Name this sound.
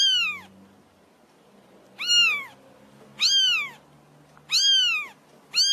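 kitten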